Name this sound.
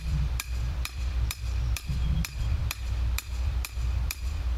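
hammer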